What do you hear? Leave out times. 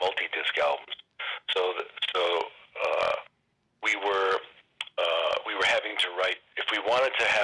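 Speech only: a man talking, with the thin, narrow sound of a telephone line.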